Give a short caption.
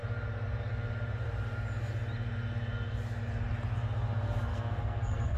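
Steady low rumble of city traffic.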